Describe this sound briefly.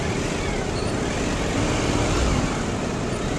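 Motorcycle riding through traffic.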